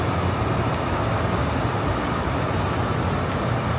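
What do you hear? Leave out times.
Outdoor city ambience: a steady low rumble of traffic and general urban noise.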